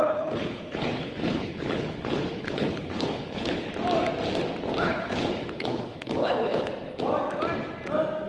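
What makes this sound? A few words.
marching footsteps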